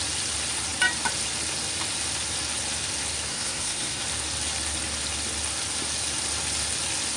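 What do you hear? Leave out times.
Coated chicken thigh pieces (karaage) deep-frying in hot oil in a frying pan over fairly high heat: a steady, even sizzle.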